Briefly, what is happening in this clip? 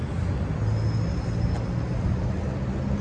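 City street traffic: a steady low rumble of cars and buses passing, with a few faint high whines here and there.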